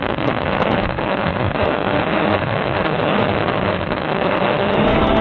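FPV quadcopter in flight: a faint, wavering motor whine from its motors and propellers under loud rushing, crackly wind noise.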